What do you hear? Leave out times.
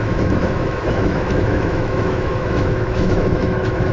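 Tobu 10030 series electric train running, heard from inside the carriage: a steady rumble of wheels on rail with several steady whining tones.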